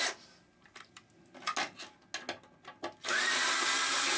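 Power drill backing out a screw: one burst stops just after the start, and a second burst of about a second and a half begins about three seconds in, its pitch rising as the motor spins up. Small clicks and knocks of handling come between.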